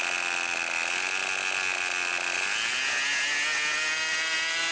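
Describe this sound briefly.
A 40-size two-stroke model glow engine turning an 11x6 propeller, running at high revs with a steady, high-pitched buzz.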